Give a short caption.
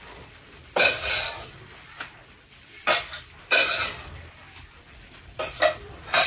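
Metal spoon clinking and scraping against a stainless steel pot while scooping mashed potatoes out and dropping them in spoonfuls onto a skillet.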